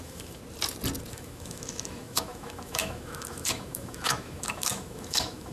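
Clear glue slime with little fruit slices mixed in, squeezed and folded by hand, giving a string of sharp pops and clicks, about nine of them at uneven intervals.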